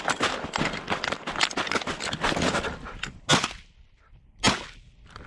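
Footsteps crunching through snowy corn stubble, then two loud shotgun shots about a second apart.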